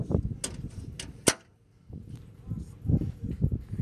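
Wind buffeting the microphone in uneven gusts, with a few sharp clicks; the loudest click comes about one and a half seconds in, followed by a brief lull.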